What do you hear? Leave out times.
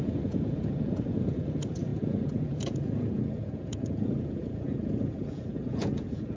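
Zastava Yugo's engine running, heard from inside the cabin as a steady low hum, with a few faint clicks.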